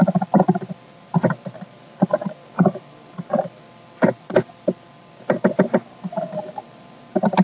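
Computer keyboard typing: irregular clusters of short key clicks as code is typed.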